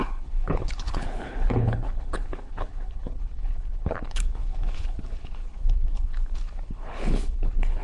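Close-miked eating sounds: a sip and swallow of water, then wet mouth clicks and chewing. Near the end comes a longer crumbly bite into a dense chocolate bread loaf.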